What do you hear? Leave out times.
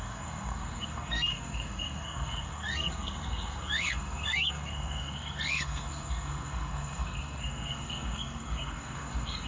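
Javan mynas calling.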